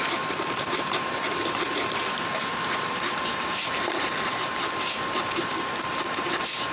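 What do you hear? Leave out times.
Pen writing on notebook paper close to the microphone.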